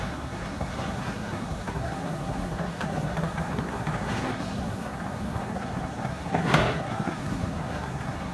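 Steady low hum and background noise of a large indoor exhibition hall, with one brief louder noise about six and a half seconds in.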